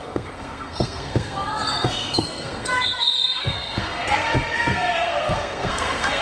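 A volleyball bounced on the hardwood gym floor, about two thuds a second, under the chatter of players and spectators in a large echoing gym. About two and a half seconds in comes a short, high whistle blast.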